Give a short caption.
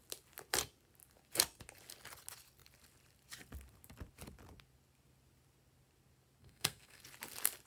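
Hands squishing, stretching and pressing glossy slime, making sticky clicks and pops.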